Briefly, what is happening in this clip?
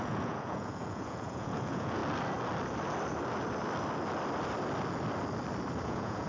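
Steady, loud rush of wind on the microphone mixed with engine noise from vehicles moving at speed alongside a racing auto rickshaw.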